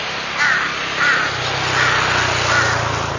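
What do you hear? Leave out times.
Crows cawing from the treetops.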